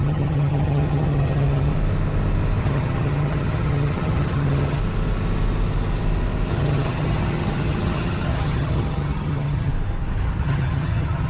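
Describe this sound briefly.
Bus's diesel engine and road noise heard from inside the driver's cabin while driving.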